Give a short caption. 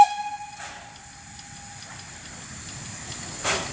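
Px29 narrow-gauge steam locomotive and its coaches running past, with quick clicks of wheels over rail joints.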